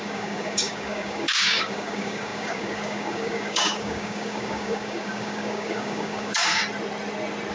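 Three short, sharp clicks and clacks from handling a MIG welding gun and its nozzle while threading flux-core wire, over a steady low hum.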